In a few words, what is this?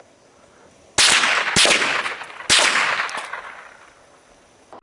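rifle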